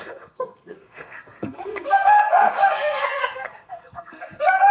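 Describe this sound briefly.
Loud laughter in three bouts.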